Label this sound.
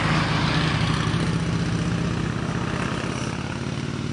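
car engine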